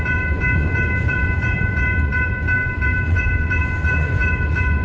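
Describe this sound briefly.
Union Pacific freight train's covered hoppers and gondolas rolling past with a steady low rumble, while the grade-crossing warning bell rings continuously with an unbroken high ringing tone.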